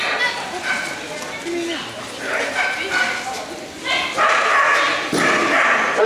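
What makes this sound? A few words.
dog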